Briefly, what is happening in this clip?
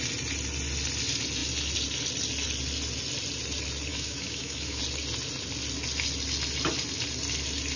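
Wagyu New York strip steak searing in oil with whole garlic cloves in a nonstick pan, a steady sizzle.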